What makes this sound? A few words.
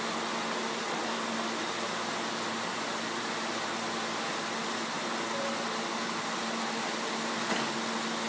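subway train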